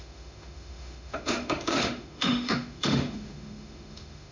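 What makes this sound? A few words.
hand tools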